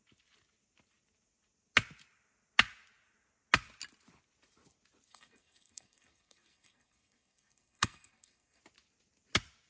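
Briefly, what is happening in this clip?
Wood being chopped by hand.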